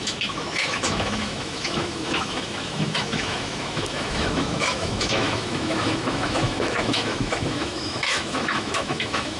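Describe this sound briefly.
Eating pani puri: irregular small clicks and cracks as crisp puri shells are picked up and crunched, with one louder click late on.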